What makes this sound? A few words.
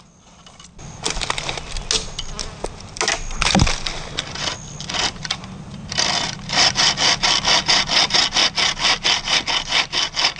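saw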